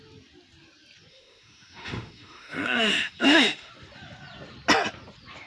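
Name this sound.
rooster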